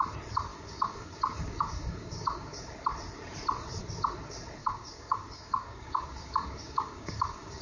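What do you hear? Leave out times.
Eastern chipmunk giving its repeated chip alarm call.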